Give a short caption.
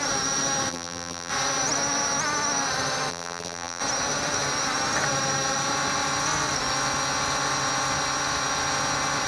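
A multirotor drone's electric motors and propellers whining, picked up close by the drone's own camera.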